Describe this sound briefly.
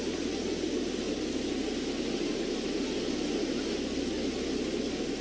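Steady roar of water rushing over rocks in rainforest cascades, holding constant throughout.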